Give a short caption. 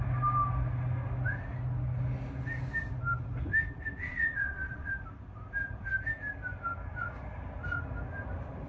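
A person whistling idly, one meandering tune that glides up and down in short phrases.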